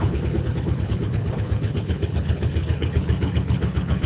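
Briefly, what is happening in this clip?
An engine idling nearby, a steady low throb with even, rapid pulses that holds at one speed.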